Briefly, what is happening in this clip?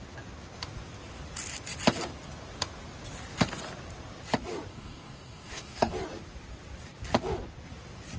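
Large wide-bladed cleaver chopping potato and onion on a plastic cutting board.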